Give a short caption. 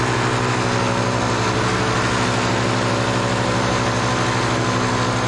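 Paramotor engine running steadily under power, heard from on board, its pitch shifting slightly a few times.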